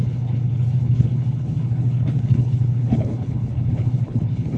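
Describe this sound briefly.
Train moving along the platform past close by: a steady low rumble with frequent wheel clicks over the rail joints.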